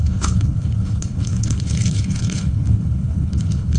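Plastic packaging crinkling and tearing as a Shopkins blind basket is opened by hand: a run of scattered crackles and rustles over a steady low hum.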